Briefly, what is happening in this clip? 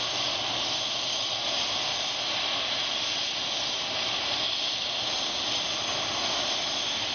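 Twin-turbine AW139 air ambulance helicopter running on the ground: a steady high turbine whine over the rush of the turning rotor.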